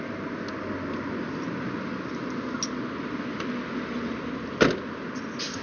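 A car door slams shut with a single sharp thud about five seconds in, followed by a few light high clicks, over a steady background of road and street noise.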